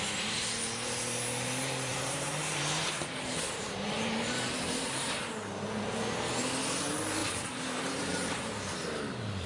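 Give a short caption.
Modified pulling tractor engine at full throttle hauling the weight sled.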